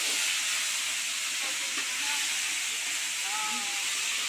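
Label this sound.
hiss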